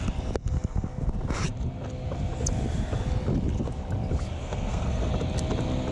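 Wind buffeting the camera's microphone with a steady low rumble, and two short splashes of the paddle blade in the water, one right at the start and one about one and a half seconds in.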